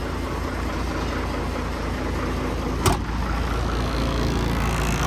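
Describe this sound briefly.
The 10.5-litre inline-six diesel engine of a 1998 Ford LT9513 dump truck runs steadily while it drives the hydraulic hoist that raises the dump bed.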